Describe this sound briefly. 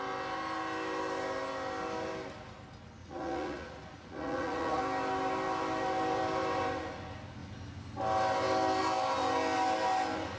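Union Pacific freight locomotive's air horn sounding a series of long blasts mixed with a few short ones. Under the blasts runs the steady low rumble of the passing train.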